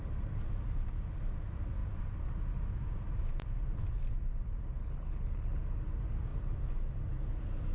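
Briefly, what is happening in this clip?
Mercedes-Benz Sprinter van driving: a steady low rumble of engine and tyre noise on the road.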